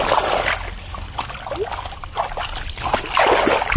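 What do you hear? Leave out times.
Splashing and sloshing of shallow muddy water as a hand plunges in to grab a fish, in irregular bursts.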